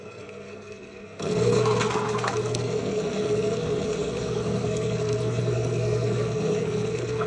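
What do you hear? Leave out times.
Electric rotary slicing machine running, its spinning blade disc cutting yellow produce into slices.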